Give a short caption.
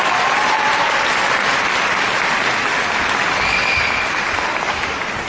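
Concert-hall audience applauding after a choral performance.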